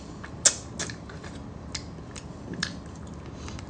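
Close-up eating sounds: about five short, sharp mouth and chopstick clicks and smacks as soft braised fish is eaten. The loudest comes just under a second in.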